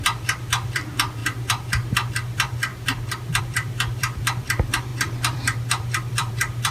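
Toaster oven's mechanical timer ticking fast and evenly, about six ticks a second, over a faint steady hum from the running oven.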